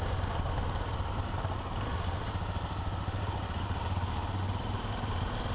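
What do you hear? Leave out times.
Single-cylinder dual-sport motorcycle engine running while riding on a dirt road.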